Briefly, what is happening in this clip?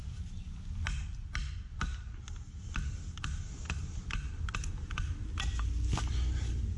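A knife being batoned through small pieces of wood.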